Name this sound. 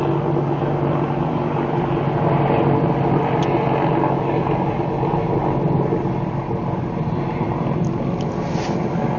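airplane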